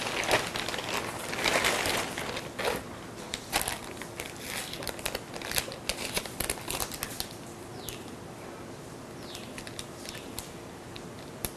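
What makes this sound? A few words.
plastic sheet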